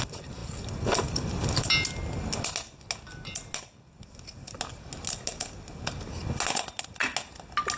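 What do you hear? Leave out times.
Wood fire crackling in a steel rocket stove: small kindling sticks burning hard, with sharp irregular pops and snaps throughout.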